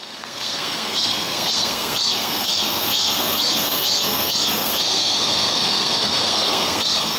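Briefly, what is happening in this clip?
Summer insects in the waterside vegetation chirring in chorus.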